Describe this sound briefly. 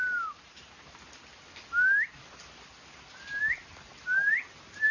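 Clear whistled phrases kept within a narrow band of pitch.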